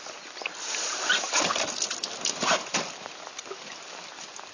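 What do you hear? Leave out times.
Clicks, knocks and rustling from handling gear and rain clothing in a small boat.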